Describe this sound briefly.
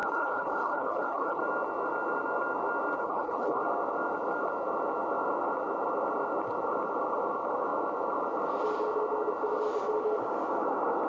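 Icom IC-7600 HF transceiver receiving the 40 m band in CW mode: steady band-noise hiss, muffled by its narrow 1.2 kHz filter.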